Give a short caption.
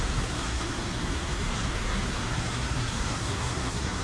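Steady loud rushing noise with a deep rumble underneath.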